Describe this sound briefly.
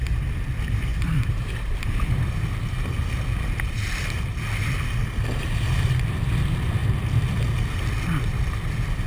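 Wind buffeting the microphone over the steady rush of water along the hull of a 470 sailing dinghy under way.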